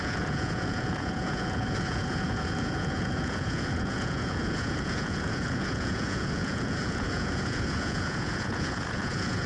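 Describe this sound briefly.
Steady rush of wind and road noise from a motorcycle cruising along an open road, picked up by a camera on the moving bike.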